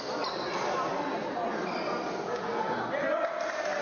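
Badminton rally in a large gym hall: rackets striking the shuttlecock with sharp smacks, and shoes squeaking on the hard floor. Voices carry in the hall, one calling out near the end.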